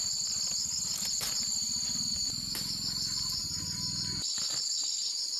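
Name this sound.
insects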